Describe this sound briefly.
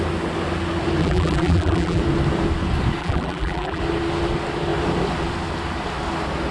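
Engine of a small wooden fishing boat running steadily underway, a constant hum with a held mid-pitched tone, mixed with wind on the microphone and the rush of water past the hull.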